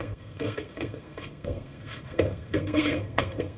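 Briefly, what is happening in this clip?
Spatula scraping and tapping against an iron tawa while a paratha is oiled and pressed on it: a run of short scrapes and clicks.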